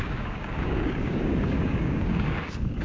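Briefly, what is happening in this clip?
Wind buffeting the microphone of a mountain biker's action camera, mixed with the bike's tyres rolling over a dirt singletrack: a steady, loud noise heaviest in the low end.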